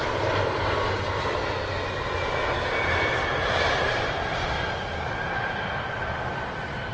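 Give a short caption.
Embraer E170 twin jet landing and rolling out.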